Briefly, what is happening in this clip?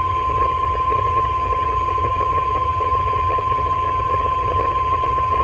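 NOAA Weather Radio warning alarm tone, a single steady 1050 Hz tone from a Midland weather radio's speaker, sent as part of the Required Weekly Test of the public warning system. The tone holds without a break, over a low hum.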